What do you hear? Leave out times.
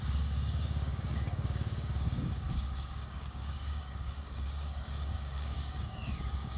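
Shantui crawler bulldozer's diesel engine running steadily under load as the dozer pushes rock and soil fill with its blade.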